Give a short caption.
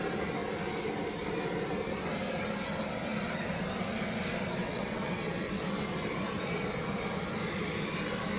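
Handheld gas blowtorch blowing a steady, loud rush of flame down onto meat on a wire grill.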